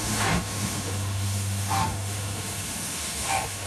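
Steam locomotive moving off slowly, its chimney exhaust chuffing about once every second and a half over a steady steam hiss and a low hum.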